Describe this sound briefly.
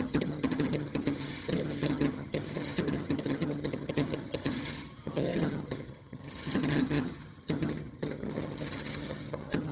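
Fireworks going off overhead: a loud, irregular run of bangs one after another with hardly a break.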